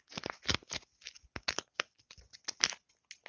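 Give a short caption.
A plastic snapper fidget toy being worked in the hand close to the microphone.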